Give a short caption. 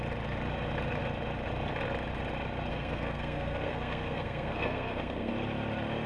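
ATV engine running steadily over the trail.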